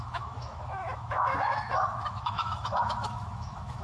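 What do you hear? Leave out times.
A dog barking in short sharp barks.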